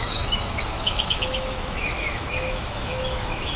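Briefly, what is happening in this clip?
Morning birdsong outdoors: several birds chirping and calling.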